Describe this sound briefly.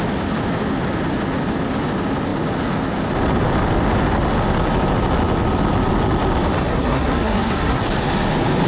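Military helicopter's rotor and turbine engine running steadily, heard from the open cabin door. The sound changes abruptly several times between shots, and some stretches carry a steady engine whine.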